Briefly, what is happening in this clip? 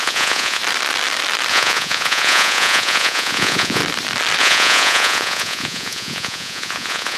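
Steady typhoon rain falling.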